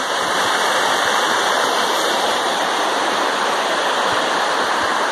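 Creek water rushing steadily over rocks and small rapids, an even, unbroken rush.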